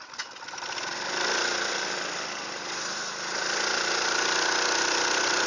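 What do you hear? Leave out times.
Go-kart engine heard from the kart's onboard camera, running hard around the track.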